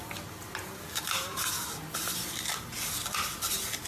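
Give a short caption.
Small blue plastic twist-type garlic grinder being turned by hand, mincing garlic cloves: irregular plastic clicks and crunches.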